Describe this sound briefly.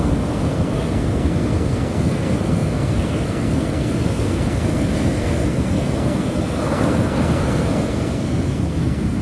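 Ocean surf breaking on a beach: a steady rumble, with the hiss of a wave washing in swelling several times. Wind buffets the microphone throughout.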